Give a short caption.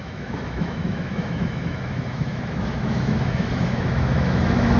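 GO Transit bi-level commuter train and its diesel locomotive passing along the platform.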